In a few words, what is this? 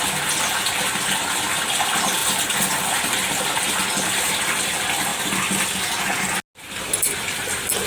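background noise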